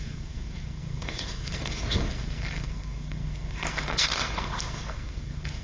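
Pages of a picture book being handled and turned: a light tap, then soft paper rustles, the loudest about three and a half seconds in, over a faint low hum.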